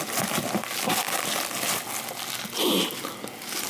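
Plastic coin sleeves and bubble wrap crinkling and crackling in irregular bursts as they are handled, with a short downward-gliding sound about three seconds in.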